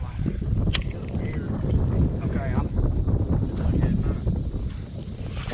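Wind buffeting an open-air camera microphone, a steady low rumble, with a single sharp click about half a second in.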